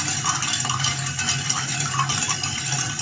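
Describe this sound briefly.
Metal spoon stirring and scraping sugar and water around the bottom of a stainless steel pan, with small clinks against the metal and a few short breaks. The sugar is being dissolved into syrup and kept moving so it does not burn on the bottom.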